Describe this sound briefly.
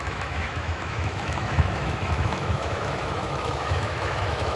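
Heljan model Class 25 diesel locomotive and its coaches running along the model railway track toward the camera.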